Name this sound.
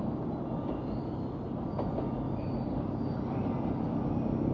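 train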